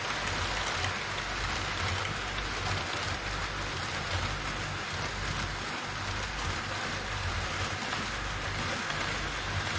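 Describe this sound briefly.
HO scale model trains running on Kato Unitrack: metal wheels click rapidly and continuously over the rail joints, with a rumbling whir from the cars and motors.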